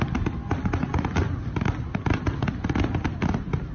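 Fireworks display with many aerial shells bursting together: a dense, rapid string of loud bangs, several a second, overlapping without pause.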